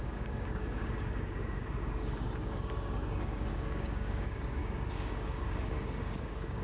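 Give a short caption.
MAZ-206 city bus running, heard from inside: a steady engine and road rumble.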